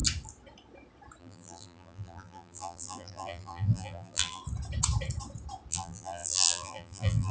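Close-miked eating of spicy Maggi instant noodles: wet chewing and mouth clicks, with a sharp click near the start and several short slurps in the second half as strands are sucked in.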